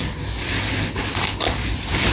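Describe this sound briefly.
Wet, muddy sand being scooped and scraped with a toy shovel made from a high-heeled shoe: faint crunching and scraping, with a few sharp knocks.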